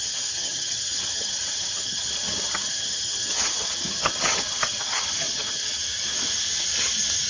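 Steady chorus of insects, high and continuous, with a few faint clicks and rustles midway. The sound cuts out suddenly just before the end.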